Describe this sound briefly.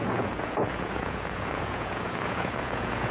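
Steady low hum and faint scattered crackle of an old film soundtrack.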